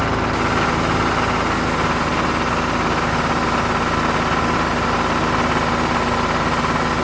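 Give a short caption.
A tractor engine running steadily, one continuous engine note with an even, rapid firing pulse.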